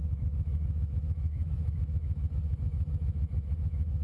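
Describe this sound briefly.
Motorcycle engine running steadily at cruising speed, a continuous low rumble with an even, fast pulse.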